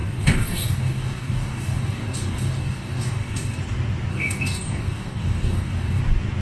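Steady low background hum with a single knock about half a second in and a couple of short, high squeaks about four and a half seconds in.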